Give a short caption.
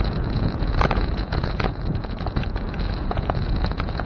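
Wind on the microphone and road rumble while riding a bicycle, with scattered sharp clicks and rattles and a thin steady high whine underneath.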